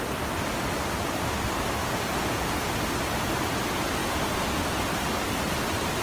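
Steady rushing of a stream flowing beneath a wooden footbridge: an even, unbroken hiss of water.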